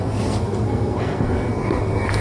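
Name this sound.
air intake tube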